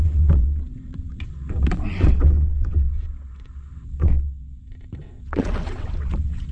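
Water splashes and short knocks around a fishing kayak while a hooked smallmouth bass is fought on a bent rod, over a steady low rumble of water and wind. The splashes come in three bursts, about two seconds in, briefly just past four seconds, and near six seconds.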